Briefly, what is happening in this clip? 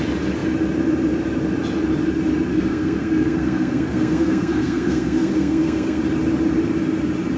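Steady low rumble of kitchen equipment, with a few faint clicks.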